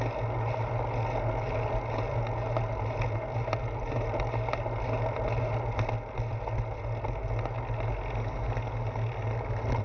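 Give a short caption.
Steady wind noise and road rumble from riding a bicycle, picked up by a handlebar-mounted GoPro Hero 4 action camera: a constant loud low drone, dipping briefly a couple of times.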